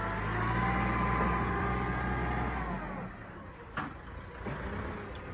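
Kubota M6040 tractor's diesel engine running at steady revs. About two and a half seconds in, its note falls and gets quieter, and a single sharp knock follows about a second later.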